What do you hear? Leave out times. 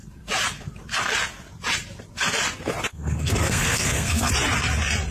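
Clear plastic grafting tape being pulled and wrapped around a graft, crinkling in a series of short scratchy strokes.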